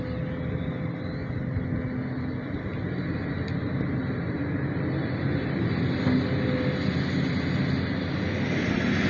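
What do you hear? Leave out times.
Sumitomo SH300 hydraulic excavator's diesel engine running steadily while it digs.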